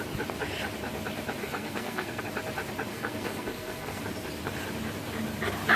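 Rough Collie panting close by: quick, faint, even breaths, about three a second, with one brief louder sound near the end.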